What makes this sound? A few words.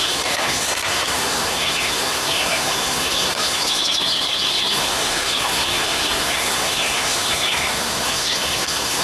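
bird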